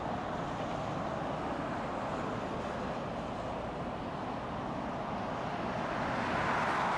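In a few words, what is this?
jet aircraft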